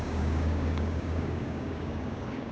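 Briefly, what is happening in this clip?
Street traffic noise.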